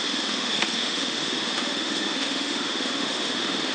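Steady droning background noise, a high whine over a low pulsing hum, with one sharp click just under a second in.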